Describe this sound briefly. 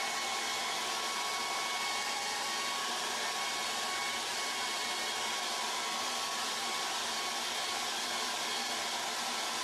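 Handheld hair dryer running steadily, blowing air to dry a wet acrylic wash on paper: an even rush of air with a thin, steady motor whine over it.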